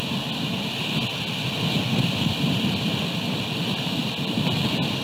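Wind rumbling on an outdoor camera microphone over a steady hiss of rain.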